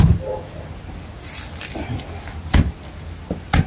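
Dry mud clods being broken off a crumbling mud wall by hand: three sharp knocks, the first and loudest just after the start, the other two near the end, with a faint crumbling hiss between.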